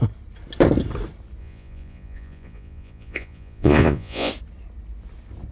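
Hand tools being handled and set down on a wooden desk while a cable's jacket is worked with a utility knife: two dull thunks, about half a second in and about three and a half seconds in, with a faint click before the second and a short hiss just after it.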